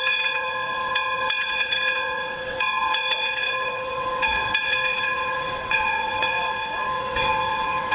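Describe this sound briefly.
A bell struck repeatedly at an uneven pace.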